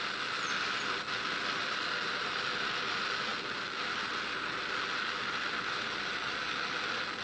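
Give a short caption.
Handheld gas torch burning with a steady hiss, its flame held on silver in a plaster mold to melt it.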